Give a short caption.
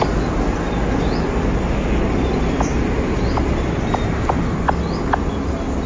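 Irregular sharp taps from a white-breasted waterhen pecking at a brick, over a steady outdoor background.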